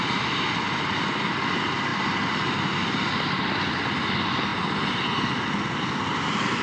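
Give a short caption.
Helicopter running on the ground: a steady, loud turbine whine over the rotor noise.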